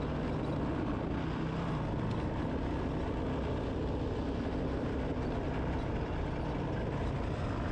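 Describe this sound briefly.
Honda 450's single-cylinder four-stroke engine running steadily as the bike is ridden along a dirt trail, heard from the rider's helmet camera with wind and trail noise mixed in.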